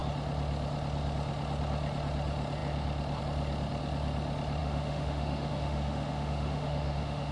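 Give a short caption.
Heavy engine of drilling equipment running steadily.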